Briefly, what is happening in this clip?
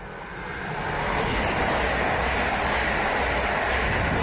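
A PKP Intercity electric multiple unit approaches and passes at speed.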